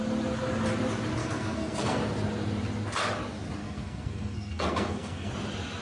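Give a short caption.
A large truck's diesel engine running as it pulls in.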